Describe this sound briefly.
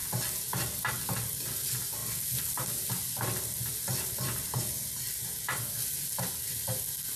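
Chopped onion, garlic and green chilli with ground spices sizzling in hot oil in a frying pan while being stirred with a spatula: a steady high sizzle with irregular scrapes and taps of the spatula against the pan.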